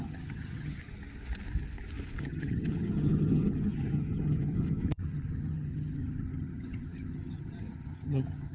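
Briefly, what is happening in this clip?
Wind buffeting the bike-mounted camera's microphone, with tyre noise and scattered clicks and rattles from a mountain bike riding over pavement and a dirt trail.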